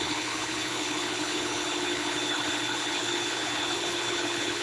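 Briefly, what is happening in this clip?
Cordless drill boring a hole through a steel wing stand, running steadily at speed with a constant high whine.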